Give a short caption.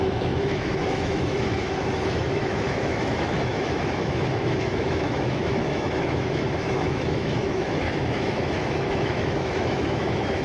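Intermodal freight train, led by two NR class diesel-electric locomotives, crossing a steel girder viaduct.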